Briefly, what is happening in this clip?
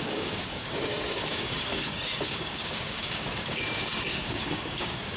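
Railcars of a slow-moving train rolling past in reverse, wheels clicking over rail joints.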